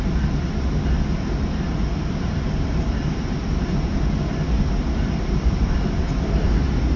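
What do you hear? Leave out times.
Commuter train horn sounding four blasts, long, long, short, long, the grade-crossing warning pattern, with the last blast held longest. Under it runs the steady rumble of the train's wheels on the rails, heard from inside a coach moving at speed.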